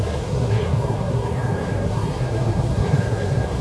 langenfeld, industriestrasse, stahl schmees
industrie - aufnahme in fabrik für stahlerzeugung, schmees - hier generelle atmo
soundmap nrw/ sound in public spaces - in & outdoor nearfield recordings